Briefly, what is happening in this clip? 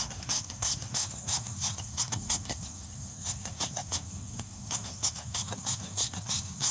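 Handheld plastic julienne shredder being drawn again and again through firm fruit flesh.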